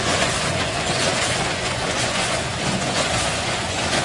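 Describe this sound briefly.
Steady running of a motor-driven rotating ice drum on a roller ice-cream cart, with a light regular ticking.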